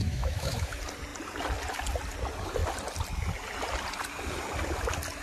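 Footsteps wading through shallow water, each step sloshing and splashing at an irregular pace, over a low wind rumble on the microphone.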